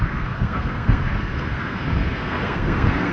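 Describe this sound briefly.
Gusty wind buffeting the camera microphone, a rough low rumble that swells and eases in gusts.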